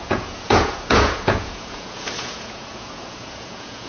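Soap-filled silicone loaf mold knocked down against the table: five sharp knocks about 0.4 s apart, stopping about one and a half seconds in, with one faint tap later.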